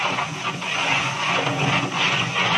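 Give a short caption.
Metal ladle clicking against a large metal cooking pot as the rice water is stirred over a wood fire.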